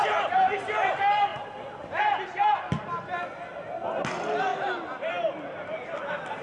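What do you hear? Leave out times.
Football players shouting and calling to each other on the pitch, with a few sharp thuds of the ball being kicked.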